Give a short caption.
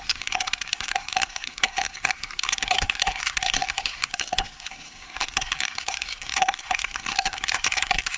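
Raindrops striking the camera housing in a dense, crackling patter of clicks, over the rush of riding wind on the microphone.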